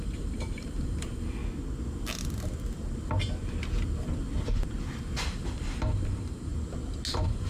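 Scattered light clicks and taps of hands handling plastic zip ties and small tools on the engine, over a low steady hum.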